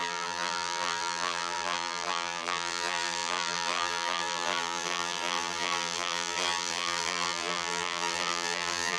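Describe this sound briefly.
BR Standard Class 2MT 2-6-0 steam locomotive no. 78019 pulling away with a goods train.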